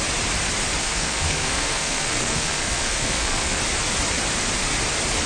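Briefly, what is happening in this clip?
Black woodpecker calling: a few short, high single notes spaced far apart.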